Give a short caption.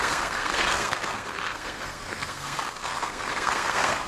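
Skis sliding and scraping over firm, packed snow on a downhill run, with wind noise on the helmet-mounted microphone.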